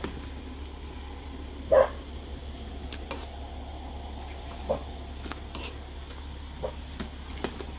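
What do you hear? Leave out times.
Metal ladle clinking and knocking against a steel cooking pot while boiled dough dumplings are scooped out of hot water and tipped into a plastic colander.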